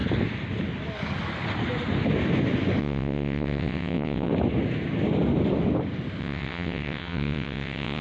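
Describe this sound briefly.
Wind buffeting a phone's microphone in uneven gusts, over the wash of surf on a beach, with indistinct voices of people around.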